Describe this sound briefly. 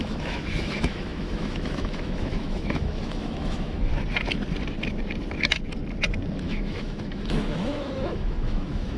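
Passenger train running, heard inside the carriage: a steady low rumble.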